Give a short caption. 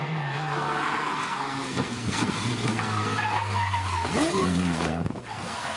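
Rally car engine running hard with tyres skidding, from the rally clip's own audio.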